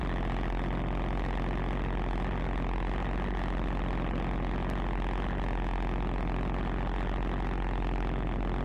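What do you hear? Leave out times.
A 2008 Sea-Doo GTI 155 personal watercraft under way: its Rotax three-cylinder four-stroke engine and jet pump run loud and steady, with water rushing and splashing at the hull.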